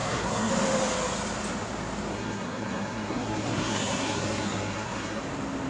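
Steady street ambience of road traffic, an even background rumble and hiss with no distinct events.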